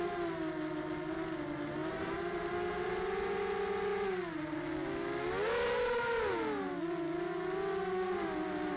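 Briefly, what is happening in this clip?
Racing quadcopter's electric motors and propellers whining, heard from the onboard camera.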